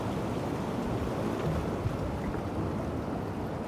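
Sea surf washing over and around shore rocks: a steady rush of water.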